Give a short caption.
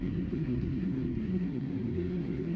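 Cabin noise of a Boeing 787-8 airliner taxiing: a steady hum from the engines at taxi power with several low steady tones.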